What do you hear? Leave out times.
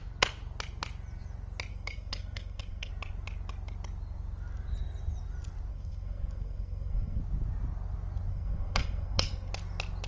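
Sharp wooden knocks of a mallet striking a branch peg set into a log stump, in irregular runs of quick taps, over a steady low rumble. Faint bird chirps now and then.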